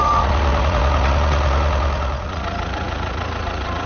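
Tractor engine idling with a steady low rumble. A horn-like chord of steady tones sounds over it and stops about half a second in.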